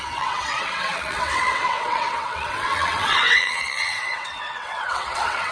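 A crowd of kids and teens shouting and cheering over one another, with one louder, higher shout about three and a half seconds in.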